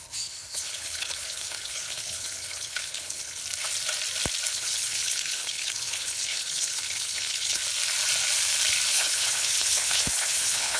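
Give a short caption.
Minced garlic sizzling in hot oil in an aluminium pot.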